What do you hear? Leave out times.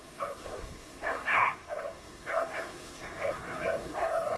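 Hunting beagles baying and yipping on a rabbit's trail: a run of short, high, repeated calls, several overlapping.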